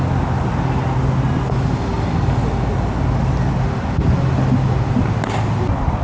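A steady low mechanical hum of outdoor background noise, with a few short knocks; the sharpest comes about five seconds in.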